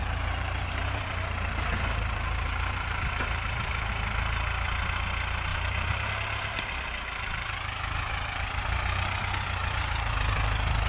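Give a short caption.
Ford 6610S tractor's four-cylinder diesel engine running steadily under load as it pulls a seven-disc plough through sandy soil.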